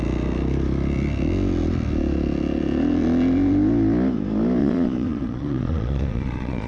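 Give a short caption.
Dirt bike engine running under the rider on a gravel trail, its pitch rising and falling with the throttle, with gravel scraping and clattering under the tyres.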